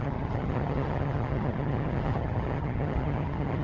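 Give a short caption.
Wind rushing over the microphone of a motorcycle-mounted camera while riding at speed, steady throughout, with the motorcycle's engine and road noise underneath.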